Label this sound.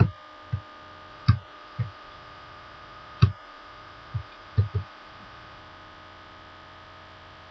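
computer mouse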